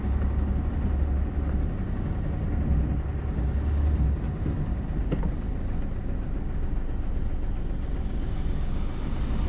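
Tractor-trailer truck's diesel engine running as the truck drives slowly, heard from inside the cab: a steady low drone that eases off about four seconds in. A light click sounds once in the middle.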